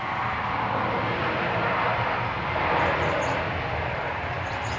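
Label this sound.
traffic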